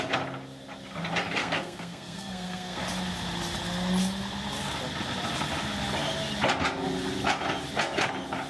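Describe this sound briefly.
Caterpillar 320C excavator's diesel engine working under varying load, its pitch rising and falling as the hydraulics are worked, with repeated sharp cracks and knocks as the machine breaks through brush and small trees.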